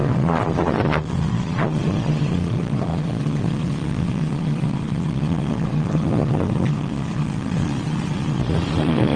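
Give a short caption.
Honda CRF-X enduro motorcycle's single-cylinder four-stroke engine running steadily on a trail ride, with a couple of swells in revs and noise.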